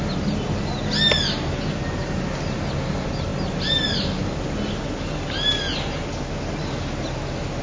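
Chicks peeping: four separate high calls, each rising then falling in pitch, spaced one and a half to three seconds apart.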